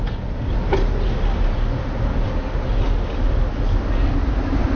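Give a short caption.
Wind rumble on a bicycle-mounted GoPro's microphone while riding, with tyre and street noise.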